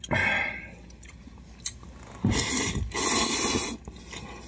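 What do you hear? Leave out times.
A person eating instant cup ramen close to the microphone: wet chewing and small mouth clicks throughout.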